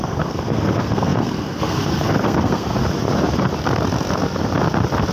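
Wind rushing and buffeting over the microphone of a moving motorcycle, a steady rough noise with the bike's engine and road noise underneath.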